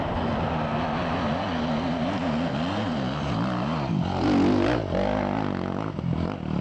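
Off-road motorcycle engine coming down a steep dirt trail, its revs rising and falling quickly as the rider works the throttle. It grows loudest about four seconds in as the bike nears.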